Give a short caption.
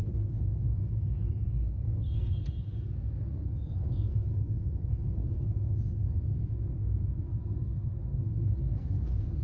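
Car cabin noise while driving through town traffic: a steady low rumble from the car's engine and tyres, with a few brief high-pitched beeps now and then.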